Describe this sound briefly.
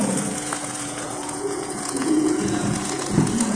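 Masala-coated sardines frying in coconut oil in a wok: a faint, steady sizzle with light crackling.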